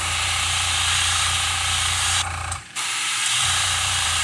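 Gravity-feed airbrush spraying black paint at about 21 psi: a steady hiss of air and paint that breaks off briefly about halfway through, with a steady low hum underneath.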